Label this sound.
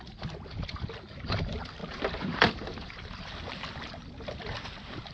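fishing boat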